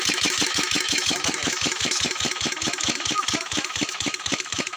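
An engine running steadily with a fast, even pulsing beat.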